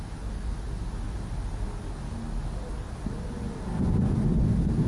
Distant rumbles
Active storm in distance, lots of low rumbles
Olympus LS-12, internal capsules
distant, nature, rumble, storm, summer, thunder, weather